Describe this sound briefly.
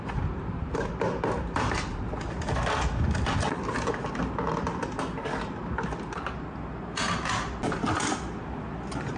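Hard plastic toy pieces being handled: irregular clicks, taps and clatter.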